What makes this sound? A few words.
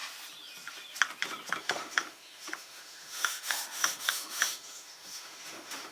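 rooster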